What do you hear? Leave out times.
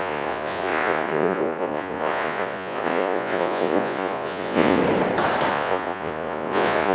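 Fireworks and firecrackers banging and crackling without a break, many blasts overlapping.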